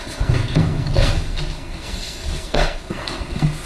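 Kitchen movement noises: shuffling, rustling and several knocks, with one sharp knock just before two and a half seconds in.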